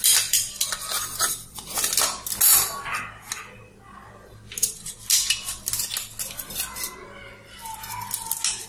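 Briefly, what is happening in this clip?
Handling of a taken-apart plastic toy gun and its wiring: irregular clicks, rattles and rustles of plastic parts and wires.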